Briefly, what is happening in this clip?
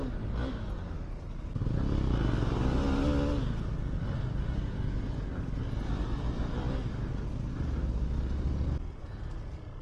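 Off-road motorcycle engine, most likely a Hero XPulse 200, running on a rough dirt trail.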